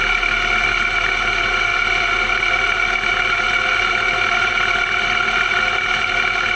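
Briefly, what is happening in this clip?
Open-wheel formula race car engine running at steady revs, heard onboard from the cockpit as the car is driven on track.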